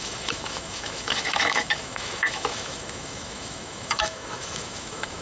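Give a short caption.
Garden fork tines scraping and crunching through dry soil in short irregular strokes, with a few sharp clicks, over a steady high-pitched drone of insects.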